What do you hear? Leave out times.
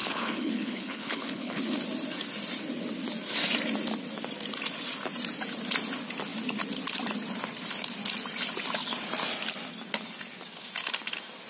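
Rain on an umbrella overhead.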